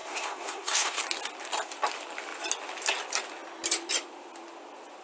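Thin clear plastic parts bag crinkling and rustling as hands rummage in it, an uneven run of quick crackles that stops about four seconds in.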